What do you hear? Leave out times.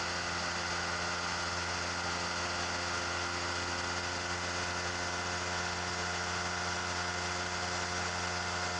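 Pusher engine and propeller of an amphibious flex-wing microlight trike running steadily in cruising flight, holding one unchanging pitch.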